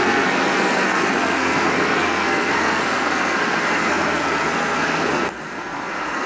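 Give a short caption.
Turbocharged Honda H22A VTEC four-cylinder running hard on a chassis dyno.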